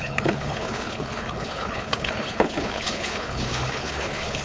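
An engine running steadily with a low hum that fades partway and comes back strongly about three and a half seconds in, with a few light knocks.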